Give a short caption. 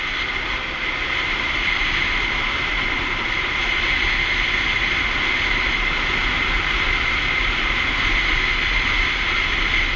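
Honda Storm 125 motorcycle accelerating and running on, recorded by an onboard camera.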